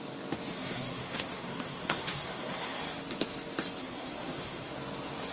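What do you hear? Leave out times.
Origami paper being folded and creased by hand: faint scattered crisp crackles, rustles and taps of paper, over a steady low hum.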